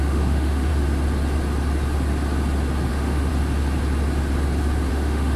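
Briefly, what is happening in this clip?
Heavy truck's diesel engine running steadily, heard from inside the cab as a deep drone while the truck drives slowly on a snow-covered road.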